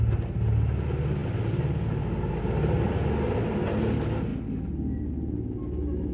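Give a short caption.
Heavy truck's diesel engine running.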